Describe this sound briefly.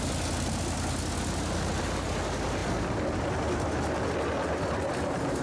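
Miniature park train's locomotive engine running steadily as the train pulls its riding cars along the track.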